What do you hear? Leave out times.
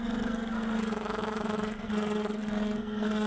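Kawasaki Ninja 1000's inline-four engine running at a steady cruise on the highway, its note rising and falling slightly in pitch.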